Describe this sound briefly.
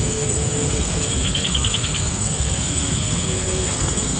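Insects trilling in swamp vegetation: a steady high-pitched trill throughout.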